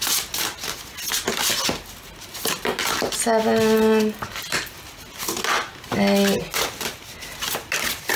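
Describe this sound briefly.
Hand-shuffling of an oversized tarot deck: a rapid run of soft card slaps and riffling clicks, with a few short vocal sounds in between.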